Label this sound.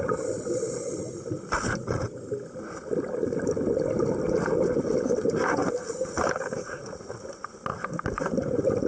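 underwater bubbles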